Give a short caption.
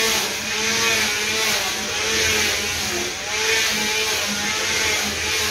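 A string trimmer (weed eater) engine running in the background.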